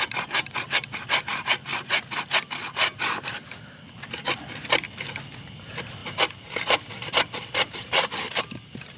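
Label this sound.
wood cutting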